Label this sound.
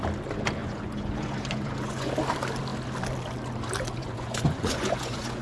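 water and wind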